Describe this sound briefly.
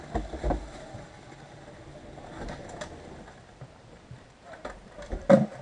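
A plastic bucket of maple sap being handled and emptied into a collection tank on a trailer: scattered clunks and knocks.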